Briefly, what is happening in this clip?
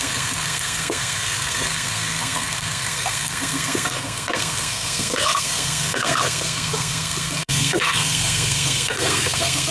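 Fish, pineapple, tomato and onion sizzling in a wok with a steady hiss.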